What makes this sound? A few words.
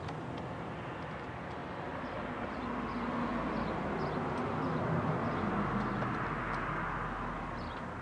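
vehicle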